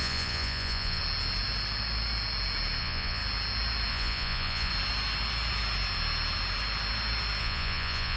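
Loud, steady wash of noise from a live rock stage, with a low drone beneath it. Deep thumps begin near the end.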